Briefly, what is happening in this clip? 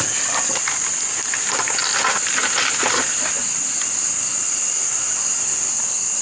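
Steady, high-pitched chorus of night insects, unbroken throughout.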